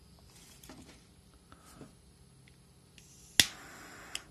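Butane torch lighter's piezo igniter snapping once about three and a half seconds in, followed by a brief hiss of the torch jet that stops with a click when the trigger is let go. Faint handling clicks come before it.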